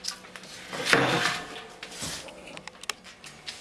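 Adhesive tape and a paper template being handled as the template is taped onto a stainless steel brew kettle: a short rasp of tape about a second in, then rustling and a few light clicks near the end.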